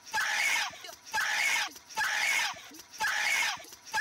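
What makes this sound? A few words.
child screaming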